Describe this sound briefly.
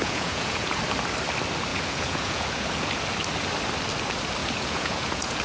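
Steady rain-like hiss of a stone fountain's jets splashing into its basin.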